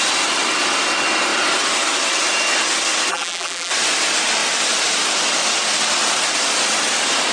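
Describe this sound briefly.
Pressure washer running, its jet of water hissing and spattering against a car's paintwork and glass as it rinses off a spray-on ceramic foam, with a faint steady machine hum underneath.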